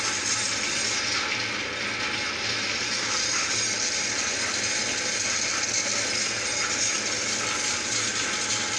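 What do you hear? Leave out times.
Metal lathe running, turning a tamarind-wood log as the cutting tool shaves it down into the mortar of a mustard-oil ghani: a steady machine drone with a continuous cutting hiss.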